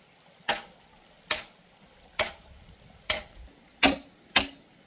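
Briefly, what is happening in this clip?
Machete chopping into green bamboo.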